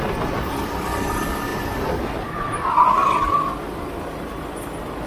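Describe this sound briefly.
Go-kart engine running at racing speed, its pitch rising and falling with the throttle.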